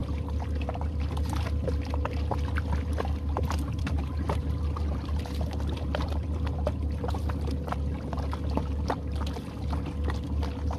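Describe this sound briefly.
Small boat's outboard motor running steadily at idle while the boat creeps along a trotline.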